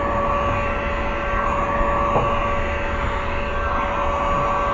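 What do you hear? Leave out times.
Heat gun running steadily, a fan hum with a steady whine, as it is moved over window tint film to heat out an air bubble.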